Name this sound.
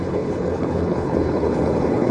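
level crossing bell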